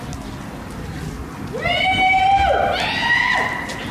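Two long shouted calls from people, loud and drawn-out, starting about two seconds in, over a low background rumble.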